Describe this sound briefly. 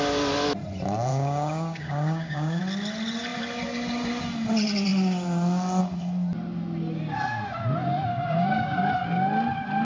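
Gymkhana drift car's engine revving up and down hard as it slides around cones, with tyre squeal.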